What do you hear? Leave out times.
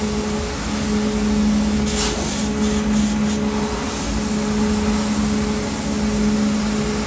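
Amada ACIES 2515 punch/laser combination machine running.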